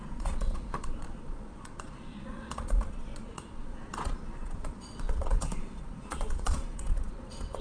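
Typing on a computer keyboard: irregular key clicks in short runs, with soft low thumps from the keystrokes.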